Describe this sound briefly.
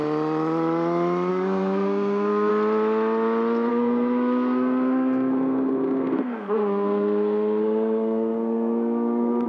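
A land-speed racing motorcycle accelerating hard.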